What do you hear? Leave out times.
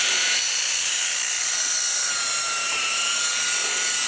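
Electric rotary polisher running with a steady high whine, its wool pad buffing spray-paint overspray off a car's painted trunk lid.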